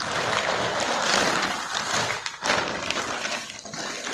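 Clear plastic bag crinkling and rustling as it is handled and opened, a continuous scratchy noise with irregular crackles that dips briefly twice.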